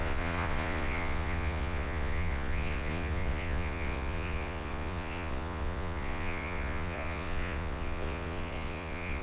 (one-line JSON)
{"title": "Perugia, Italia - a quite terrace", "date": "2014-05-21 18:14:00", "description": "a quite terrace, birds and traffic from long distance\n[XY: smk-h8k -> fr2le]", "latitude": "43.11", "longitude": "12.39", "altitude": "456", "timezone": "Europe/Rome"}